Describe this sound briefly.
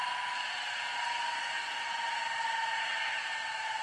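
HO-scale model locomotive's LokSound sound decoder playing a simulated twin Alco 539 diesel shutdown through its small onboard speaker. A steady engine hum runs with a thin whine that slowly falls in pitch as the engines wind down.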